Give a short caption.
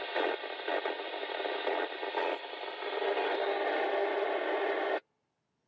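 Hash, a steady static hiss, from the speaker of a Kenwood TK-981 900 MHz mobile radio with its squelch open on the repeater's frequency. There is no signal on the channel, only noise.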